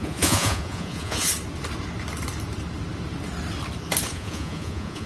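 Plastic toy dinosaurs being handled and knocked together, giving a few short clacks and rustles about half a second, a second and a half, and four seconds in.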